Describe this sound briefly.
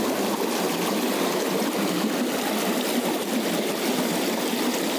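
Fast mountain stream rushing and splashing over rocks close to the microphone, a steady water noise.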